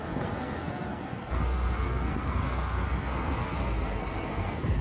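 Ocean surf washing onto a sandy beach, heard through wind on the microphone; the wind rumble gets heavier about one and a half seconds in.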